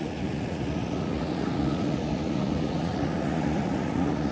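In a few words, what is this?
machine hum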